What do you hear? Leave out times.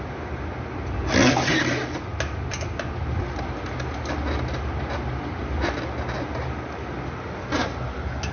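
Aluminium ceiling-fan blade and screws being handled against the fan motor's metal housing: scattered small clicks and taps.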